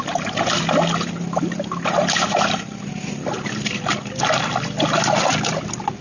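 Hands splashing and sloshing in shallow muddy stream water, groping for fish, in three spells of short splashes.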